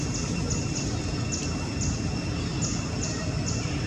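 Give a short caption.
Outdoor ambience.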